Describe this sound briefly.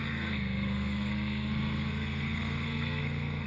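Mercedes 560SEL V8 engine heard from inside the stripped-out cabin, pulling hard under throttle in several long surges whose pitch climbs and drops, with quieter lifts off the throttle in between.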